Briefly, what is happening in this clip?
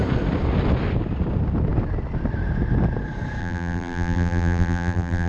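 Go-kart engine running at speed, its pitch rising and falling with the throttle, under a heavy rumble of wind on the kart-mounted microphone.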